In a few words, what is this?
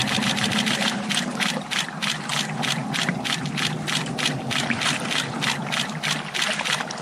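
camera shutter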